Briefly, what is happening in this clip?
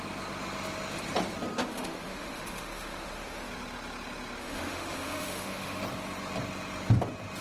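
Rubbish truck's diesel engine running steadily close by.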